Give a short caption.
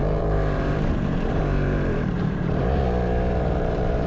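Motorcycle engine running while riding. It holds a steady pitch for stretches.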